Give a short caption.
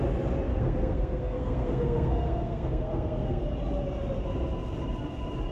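New York City subway train running alongside the platform: a loud, steady rumble of wheels and cars, with high whining tones that slowly fall in pitch as the train slows.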